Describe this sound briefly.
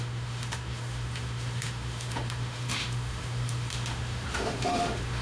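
A crepe being handled and slipped into a paper cone sleeve: scattered light clicks and brief paper rustles.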